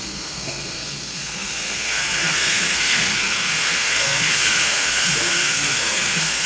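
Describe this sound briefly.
Dental ultrasonic scaler running with its water spray.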